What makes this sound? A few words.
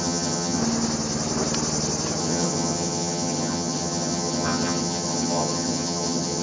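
insects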